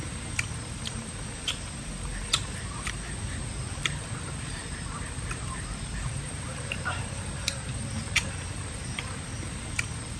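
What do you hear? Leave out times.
Cooked shrimp shells cracking and snapping as they are peeled by hand.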